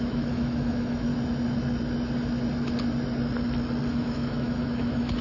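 A steady low machine hum holding one pitch, with a low drone beneath it, and two faint clicks about two and a half and five seconds in.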